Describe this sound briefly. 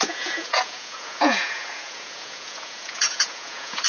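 Metal spoons clinking and scraping against a steel bowl and plate.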